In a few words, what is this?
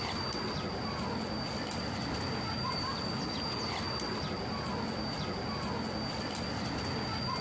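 bird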